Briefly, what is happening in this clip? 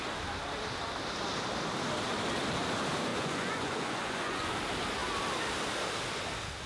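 Ocean surf washing up on a sandy beach, with wind buffeting the microphone.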